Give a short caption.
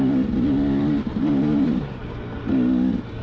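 Enduro dirt bike engine revving up and down over and over as the throttle is worked on a trail, with short drops in level where the throttle is rolled off.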